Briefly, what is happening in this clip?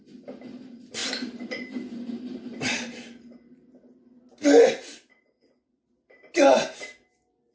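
Iron plates on a dumbbell clinking and rattling again and again as it is lifted, over a steady low hum.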